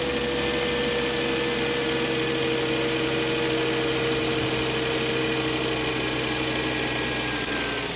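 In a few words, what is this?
car engine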